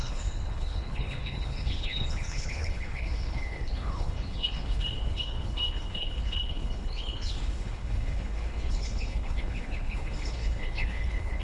21:51 Berlin, Wuhletal - Wuhleteich, wetland
Deutschland, 15 June 2021